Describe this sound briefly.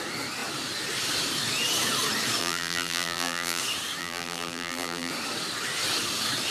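Several slot cars running on a multi-lane track: a continuous high electric-motor whine and hiss from the cars.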